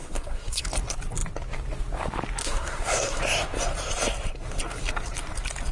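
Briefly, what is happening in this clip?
Close-miked eating: bites into a flaky Chinese pastry and chewing, with many short crisp crackles from the crust and wet mouth sounds, over a steady low hum.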